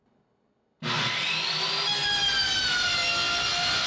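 A power saw cutting through the oriented strand board front panel of a wooden crate. It starts abruptly about a second in, and its whine sags slowly in pitch as it cuts.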